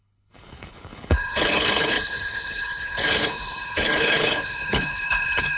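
Telephone bell ringing in three short bursts over a steady high ringing tone, with a few clicks near the end.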